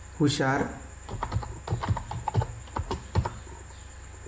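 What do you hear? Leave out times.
Typing on a computer keyboard: uneven runs of quick key clicks as words are typed in.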